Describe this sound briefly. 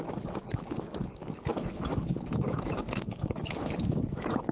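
Wind rushing over an action camera's microphone as a Vitus Sommet 29 full-suspension mountain bike descends a rocky trail fast: tyres rolling over loose stones and frequent clattering knocks from the bike on the rocks.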